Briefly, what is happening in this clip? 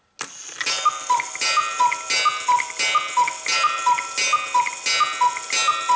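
Cuckoo clock cuckooing.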